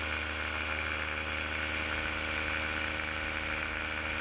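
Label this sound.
paramotor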